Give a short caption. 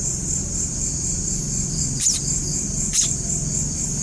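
Steady, finely pulsing high-pitched chirring of crickets at night. A few brief sharp sounds stand out over it.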